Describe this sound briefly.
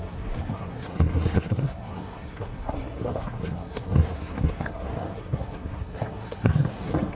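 Water splashing and sloshing from front-crawl strokes of swimmers beside a camera held at the surface.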